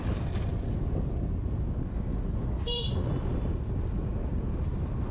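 A vehicle horn gives one short toot a little over two and a half seconds in, over a steady low rumble of wind buffeting the microphone while riding.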